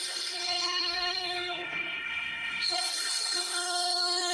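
Caltrain commuter train's horn sounding two long blasts approaching a grade crossing, a short break about two seconds in; the second blast begins to drop in pitch near the end as the train comes up to the crossing. The crossing's warning bell rings steadily underneath.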